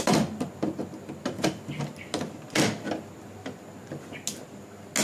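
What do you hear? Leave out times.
Screwdriver prying a BMW E46 kidney grille's plastic clips loose from the bonnet, the clips stuck with old glue. It makes sharp plastic clicks and knocks at irregular intervals, about fifteen in all.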